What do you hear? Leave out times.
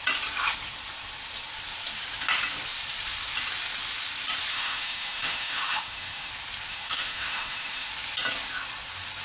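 Chopped bottle gourd sizzling in a frying pan over a high flame while being stirred, the spatula scraping and tapping against the pan with many short clicks.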